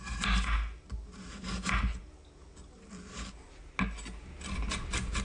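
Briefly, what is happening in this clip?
Chef's knife julienning carrots on a bamboo cutting board.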